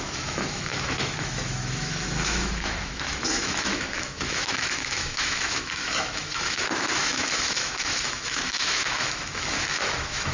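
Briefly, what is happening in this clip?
Black plastic parcel wrapping crinkling and crackling irregularly as it is handled and pulled open.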